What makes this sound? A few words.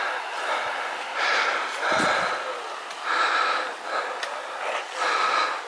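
breathing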